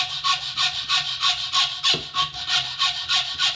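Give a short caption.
Hacksaw cutting through a metal piano hinge held in a bench vise.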